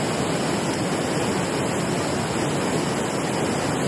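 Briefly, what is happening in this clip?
Steady rush of water pouring over a low concrete weir, an even, unbroken roar of white water.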